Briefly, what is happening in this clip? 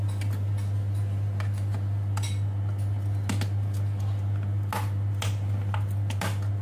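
Metal hand tools scraping, clicking and clinking against the metal housing of an LED floodlight as it is pried apart. The sounds come as scattered short knocks and scrapes.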